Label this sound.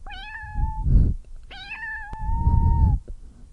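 cat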